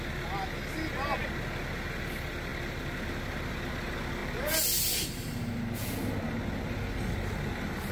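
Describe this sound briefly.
Slurry seal truck's diesel engine running steadily.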